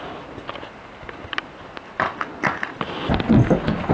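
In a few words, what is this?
knocks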